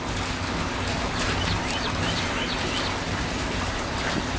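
Steady hissing noise with a low hum underneath, and a small bird chirping a quick string of short high notes from about one and a half seconds in to about three seconds in.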